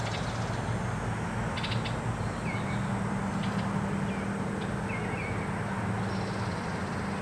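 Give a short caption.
Short, high bird chirps come and go over a steady outdoor background of low hum and noise.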